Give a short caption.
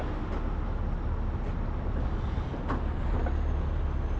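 A heavy tow truck's diesel engine running steadily at idle.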